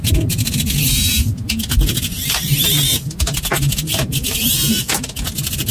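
Precision screwdriver turning small screws out of a plastic soldering-iron housing: faint, irregular clicks and scratchy scraping.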